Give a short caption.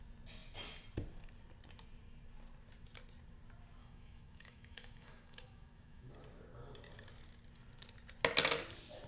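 Cardstock being handled on a desk: soft rustles, light taps and paper sliding as the folded card is pressed flat.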